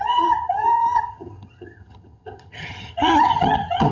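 A man and a woman laughing hard: a run of high-pitched, repeated laughs in the first second and a half, then another burst of laughter near the end.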